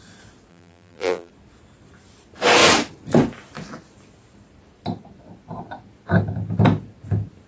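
Knocks and light clicks from small brass model steam engine parts being handled on a workbench. A couple of sharper knocks come about two and a half seconds in, then a cluster of lighter taps near the end as the cylinder block is set onto the top of the column frame.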